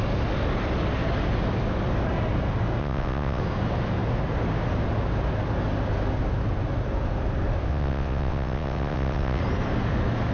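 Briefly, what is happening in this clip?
Steady road traffic noise.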